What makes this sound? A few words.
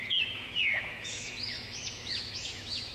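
bird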